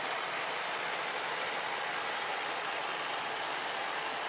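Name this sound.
diesel engine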